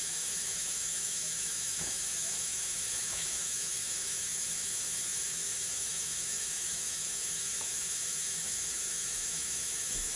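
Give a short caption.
Kitchen faucet running steadily into a sink filling with soapy water.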